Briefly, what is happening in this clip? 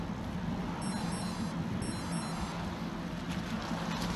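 Steady rumble of riding a bicycle along a city road, picked up by a bike-mounted camera, with cars passing in the next lane.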